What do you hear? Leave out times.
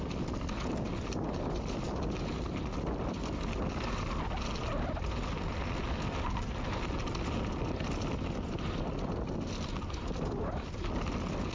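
Wind buffeting the microphone as a downhill mountain bike runs down a dirt trail. It is a steady rush of noise with scattered clatters from the bike rattling over the rough ground.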